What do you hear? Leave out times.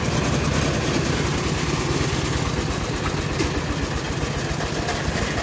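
Engine of a homemade bandsaw mill running steadily with no load.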